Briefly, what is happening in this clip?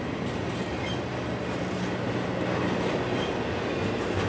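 Norfolk Southern intermodal freight train passing close by.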